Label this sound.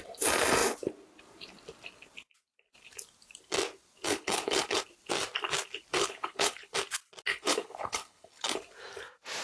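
slurping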